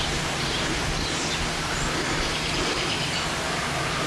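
Steady outdoor background noise: an even hiss with a faint low hum beneath it, and no distinct events.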